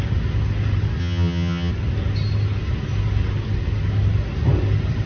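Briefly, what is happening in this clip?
Steady low mechanical rumble.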